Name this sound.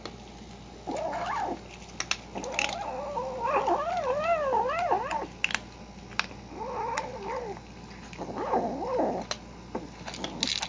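kitten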